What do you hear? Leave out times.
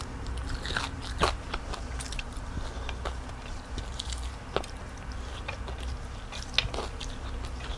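Close-up crunching and chewing of crispy breaded fried calamari rings, with many sharp crackling bites.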